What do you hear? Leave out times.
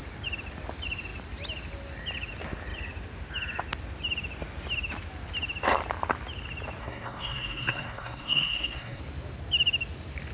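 Steady, high-pitched insect chorus.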